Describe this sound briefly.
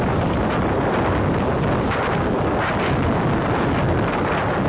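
Steady wind noise buffeting the microphone on a moving motorcycle, with road and traffic noise underneath.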